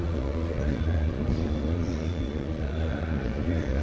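Trenitalia Intercity Notte passenger coaches rolling past, a steady rumble of wheels on the rails with a faint high squeal now and then, echoing in the covered station.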